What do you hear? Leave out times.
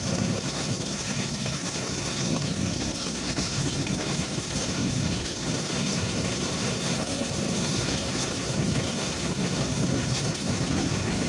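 Robotic MIG welding arc running continuously, a steady dense crackle and sizzle with spatter, over a steady low hum.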